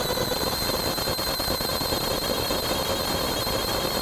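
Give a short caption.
Running gear of a 1989 Toyota pickup driving in four-wheel drive, heard at the right front wheel: road and wind rush with a steady whine over it.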